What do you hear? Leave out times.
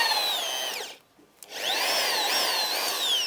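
Corded 500 W Reaim impact drill in plain drilling mode boring a twist bit into an old wooden plank.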